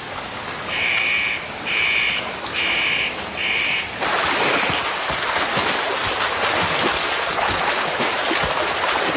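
A bird calls four times in a row, about one call a second, over the sound of running river water. About halfway through, splashing water takes over: European bison wading and kicking through the shallows.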